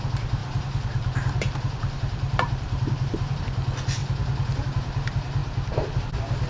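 A steady low mechanical hum under a few short, sharp clinks and scrapes of a utensil as liver spread is scooped from its can into the pot of beef and marinade.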